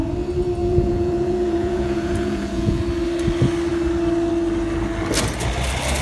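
Level-crossing barrier mechanism raising the booms: a steady motor whine that sags in pitch as it starts, then holds level for about six seconds and cuts off sharply, followed by a hiss of noise.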